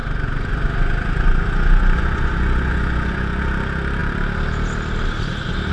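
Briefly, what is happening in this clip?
Go-kart engine running, heard on board, its pitch rising and falling with the throttle through the corners, over a steady rush of air and vibration.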